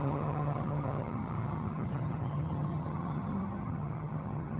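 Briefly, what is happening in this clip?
A motor vehicle passes close by on the road.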